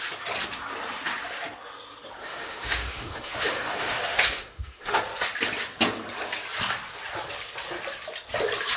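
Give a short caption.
Continuous irregular scuffing and rustling of people moving through a narrow, rough stone tunnel, with uneven short scrapes.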